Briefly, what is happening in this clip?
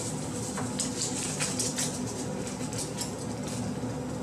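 Fingers pressing and rubbing aluminium foil tape down along the edge of an insulated glass pane.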